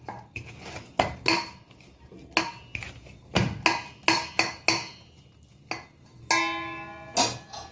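Stainless steel bowl knocking and clinking as hands with bangles pat and press a ball of oiled dough in it: a quick run of sharp clinks. About two-thirds of the way through, a metal rings out briefly.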